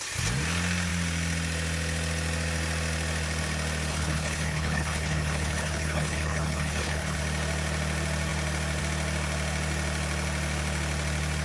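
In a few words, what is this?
car engine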